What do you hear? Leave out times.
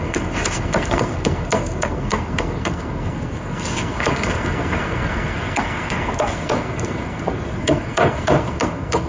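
Wood chisel chipping and scraping old finish off a plywood panel: irregular sharp clicks and taps as flakes break away, bunched in quick runs.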